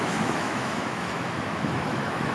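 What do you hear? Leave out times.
Steady rush of road traffic and wind, with the faint low hum of a diesel locomotive approaching along the track.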